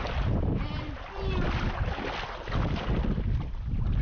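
Wind buffeting the camera microphone, an uneven low rumble, over the wash of shallow estuary water.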